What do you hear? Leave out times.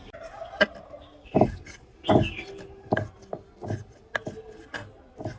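Irregular knocks and clicks of hands-on food preparation, with chickens clucking now and then in the background.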